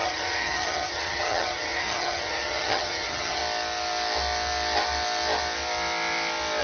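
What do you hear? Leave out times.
Electric dog grooming clippers fitted with a #5 blade, running with a steady buzz as they clip a Yorkshire Terrier's body coat, with a few faint short clicks.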